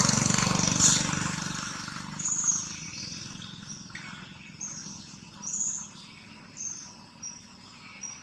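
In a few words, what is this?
bird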